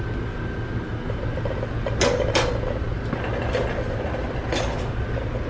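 Shopping cart rolling along a store aisle: its wheels and frame rattle, with a few short clicks and knocks, over a steady background hum.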